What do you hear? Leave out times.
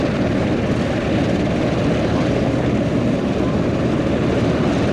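Lockheed P-38L Lightning's twin Allison V-1710 V12 engines running steadily at taxi power, both propellers turning, as the aircraft rolls along the taxiway.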